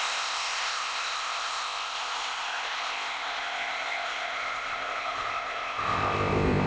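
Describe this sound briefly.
Steady rushing noise with almost no deep sound in it.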